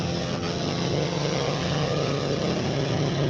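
A stock pickup truck's engine running hard at full throttle while pulling a weight-transfer sled. Its pitch slides slowly downward from about half a second in as the sled's load builds and pulls the engine speed down.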